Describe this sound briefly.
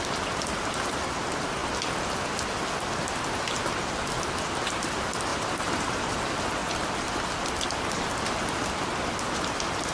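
Steady rain with many small drops ticking on a surface.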